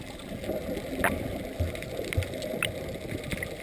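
Underwater sound heard through a GoPro's waterproof housing: a muffled wash of sea water with scattered sharp clicks, the loudest about a second in and another near three seconds, and a few short low thumps.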